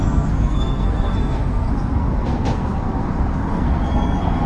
Traffic on Avenida Las Torres after two years of recording during COVID-19 in phase 2 in León, Guanajuato. Mexico. In front of the Plaza Mayor shopping center.
I made this recording on june 9th, 2022, at 5:33 p.m.
I used a Tascam DR-05X with its built-in microphones and a Tascam WS-11 windshield.
Original Recording:
Type: Stereo
Esta grabación la hice el 9 de junio 2022 a las 17:33 horas.